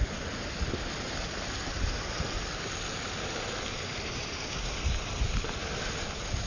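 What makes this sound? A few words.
waterfall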